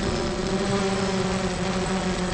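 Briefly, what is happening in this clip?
DJI Phantom quadcopter's motors and propellers whining continuously, heard close-up from the camera on the drone.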